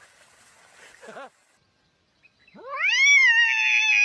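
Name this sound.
cat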